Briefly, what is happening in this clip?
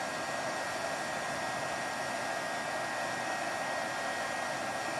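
Wagner heat gun running steadily, a blower hiss with a thin high whine, melting clear embossing powder over black stamped ink until it turns clear and shiny.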